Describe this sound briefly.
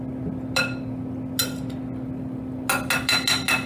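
Metal spoon clinking against a glass mixing bowl while stirring salsa: a few single clinks.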